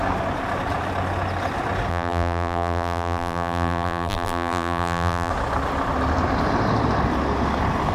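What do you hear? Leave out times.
Scania R580 tractor unit's V8 diesel running steadily at low speed as it manoeuvres a low-loader trailer.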